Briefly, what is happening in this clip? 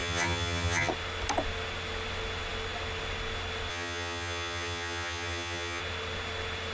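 Computer mouse clicks and a few keystrokes.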